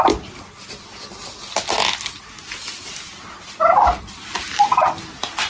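Turkeys giving short calls, one at the start and two more about four and five seconds in, with a sharp knock or rustle about two seconds in.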